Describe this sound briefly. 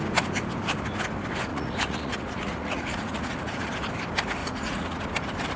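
Plastic 3x3 puzzle cube being twisted by hand: irregular clicks and scrapes as its layers turn.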